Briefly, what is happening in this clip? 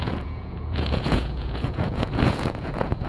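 Street traffic.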